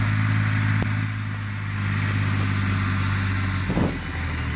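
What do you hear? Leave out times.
Air-cooled Deutz diesel tractor engine running steadily under load while pulling a rotary hay rake.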